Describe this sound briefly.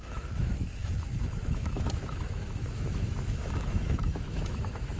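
Mountain bike riding a rough dirt trail: a steady low rumble from the tyres and wind on the microphone, with the bike rattling, clicking and knocking over bumps throughout.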